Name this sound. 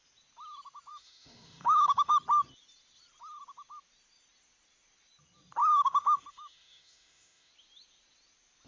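zebra dove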